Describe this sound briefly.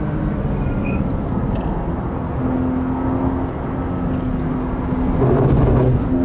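Porsche 997.2 GT3 RS flat-six with a Manthey racing exhaust, heard from inside the cabin at speed. It repeatedly revs up in rising pitch and drops back at manual gear changes, over steady road noise.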